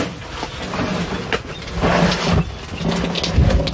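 A man grunting and breathing hard with effort while hauling a heavy trash bag, with rustling and a few sharp knocks. The loudest strain comes near the end.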